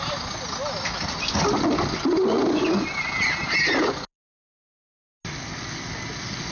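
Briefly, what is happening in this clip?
John Deere tractor towing a trailer, its engine running steadily.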